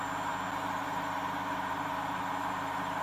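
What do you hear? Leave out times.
Hotpoint WMA50 front-loading washing machine spinning its drum steadily, a constant motor-and-drum hum with a thin high whine over it.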